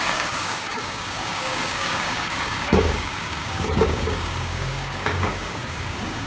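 Chopped onions sizzling in hot oil and butter in an aluminium karahi while a spatula stirs them, with a few sharp knocks of the spatula a little past halfway.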